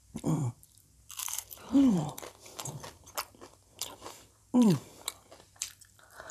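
Crisp tortilla chips being bitten and chewed close to the microphone: a run of sharp, irregular crunches with wet chewing between them.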